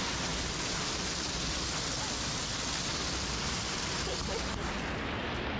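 Steady rush of waterfall water pouring and splashing over rock close to the microphone.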